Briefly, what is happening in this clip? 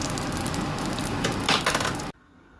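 Sfenj dough frying in hot oil in a pan: a steady sizzle full of small crackles.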